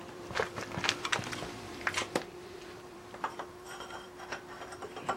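Scattered metallic clinks and light knocks of a metal oil-filter cup wrench being handled and fitted against a motorcycle's spin-on oil filter, with a faint steady hum underneath.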